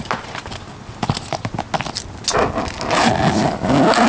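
A soft-sided cooler's nylon webbing strap and hardware being handled: a few sharp clicks and knocks, then a longer scraping rustle over the last second and a half.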